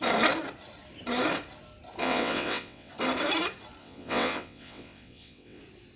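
Hand air pump being worked in steady strokes to pressurise a plastic bottle, one hissing stroke about every second, stopping about five seconds in.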